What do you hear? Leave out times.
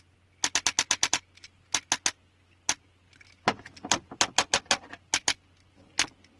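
Raven HPA engine clicking as its trigger is worked: single clicks and short quick strings.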